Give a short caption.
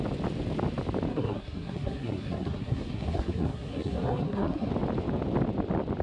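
Wind buffeting the microphone in gusts on a moving motorboat, over the boat's engine running.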